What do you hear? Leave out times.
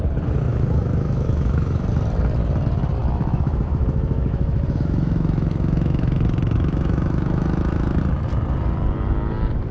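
A motor vehicle engine running nearby.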